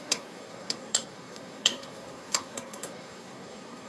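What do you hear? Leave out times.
A metal spoon tapping and scraping against a glass baking dish as thick tomato sauce is spooned in and spread: a scattering of light, irregular clicks.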